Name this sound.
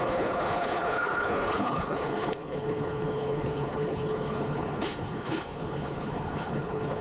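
elevator machine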